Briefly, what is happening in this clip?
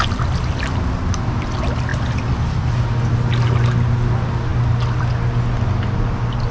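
Feet wading through shallow river water: a few short splashes and sloshes as the legs move, over a steady low rumble.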